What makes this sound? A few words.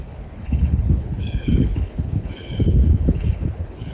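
bird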